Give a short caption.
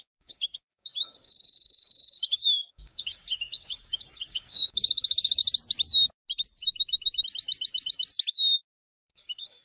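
European goldfinch singing.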